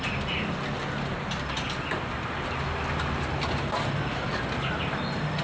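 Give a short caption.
Caged birds chirping faintly and sporadically over a steady low rumble, with three sharp clicks or knocks spread through.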